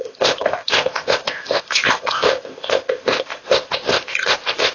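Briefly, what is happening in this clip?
Close-miked eating: crisp crunching and wet chewing of soup-soaked rice and cubed radish kimchi, with about half a dozen short slurps off a wooden spoon standing out.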